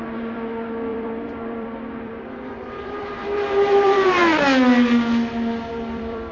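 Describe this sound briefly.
Dallara DW12 IndyCar's twin-turbo V6 at full speed on the oval.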